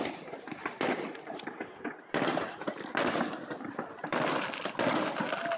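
Aerial firework shells bursting in the sky: about six sharp bangs, roughly a second apart, each trailing off into a rumbling echo.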